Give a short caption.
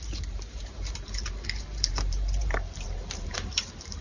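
Pomeranian gnawing a raw pork backbone: irregular sharp clicks and cracks of teeth on bone, a few much louder than the rest.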